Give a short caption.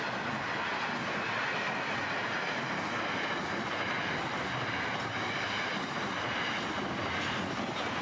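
Long freight train of loaded container wagons rolling steadily past, its steel wheels rumbling and clattering on the rails.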